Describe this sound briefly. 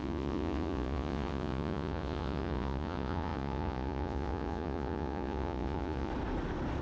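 Sodi rental go-kart engine running at racing speed, its pitch rising and falling a little through the corners, over steady wind and road noise.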